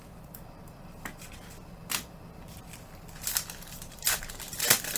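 Trading cards and their packs being handled, in a few short scraping rustles that come closer together and louder in the last two seconds.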